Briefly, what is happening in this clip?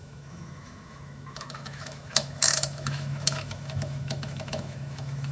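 Small screwdriver clicking and scraping on the side-plate screws of a Kastking Rekon 20RH baitcasting reel as they are backed out.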